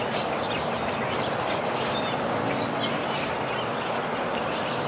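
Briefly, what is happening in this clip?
A steady rushing outdoor background.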